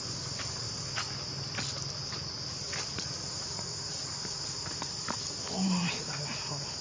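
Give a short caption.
Steady high-pitched drone of insects, a constant shrill chorus with scattered faint clicks.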